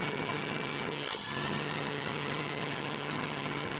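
Homemade jet-engine combustor rig running: a loud, steady roar with a few thin, steady whining tones over it. About a second in there is a single sharp click and a brief dip, then the same running sound carries on.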